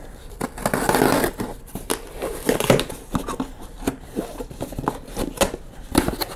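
Packaging being handled: crinkling and rustling of the box and wrapping in a couple of bursts, with several sharp clicks and knocks between.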